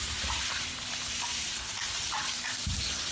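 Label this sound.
tapping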